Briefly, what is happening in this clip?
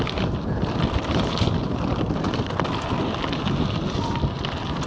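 Wind buffeting the microphone and tyres rolling over a rough, wet gravel trail on a Giant Anthem 2 27.5 full-suspension cross-country mountain bike, with frequent knocks and rattles from the bike over rocks and roots.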